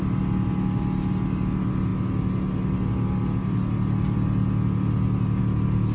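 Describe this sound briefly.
Steady cabin roar of an Airbus A350-900 in its initial climb after takeoff: its Rolls-Royce Trent XWB engines at climb power and the airflow over the fuselage, heard inside the cabin.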